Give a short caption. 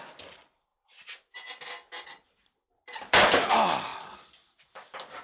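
Scattered handling noises as gloved hands work at a clothes dryer's cabinet and control console.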